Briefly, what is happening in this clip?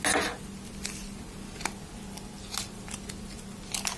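Foil wrapper of a Kinder Surprise chocolate egg being torn and crinkled by hand, with sharp clicks and snaps as the shell is split and the yellow plastic toy capsule is handled and opened, in irregular bursts of rustling.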